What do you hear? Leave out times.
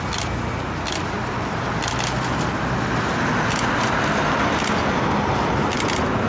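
Outdoor background noise: a steady hiss over a low hum.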